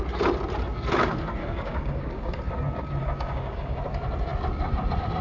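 Two sharp knocks about two-thirds of a second apart, the second louder, from a WPL D12 RC pickup and its model wardrobe load tipping up onto one side and dropping back onto concrete. Otherwise only faint background.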